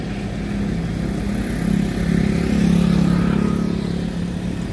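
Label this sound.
diesel locomotive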